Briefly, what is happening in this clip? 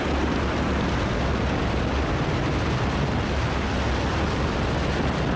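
Rally car driving fast on a desert sand track, heard through a camera mounted outside the car: a loud, steady rush of wind buffeting the microphone over the engine and tyres, with a heavy low rumble.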